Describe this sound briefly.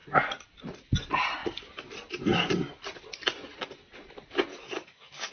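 Close-miked eating sounds: chewing, slurping and sucking at food, with light clicks and taps of tableware scattered throughout and a few louder mouthy bursts.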